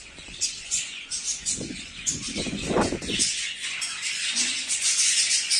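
A flock of budgerigars in an aviary, chirping and chattering continuously with many overlapping calls. There is a brief rustle about three seconds in.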